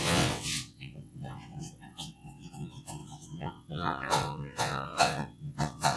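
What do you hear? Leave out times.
A spoon clinking and scraping against a small metal saucepan as burnt-sugar syrup is thinned with water and stirred.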